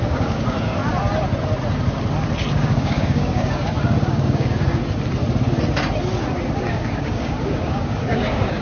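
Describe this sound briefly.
A large engine running steadily with a low, even rumble, under the chatter of a crowd of onlookers, with a few brief clicks.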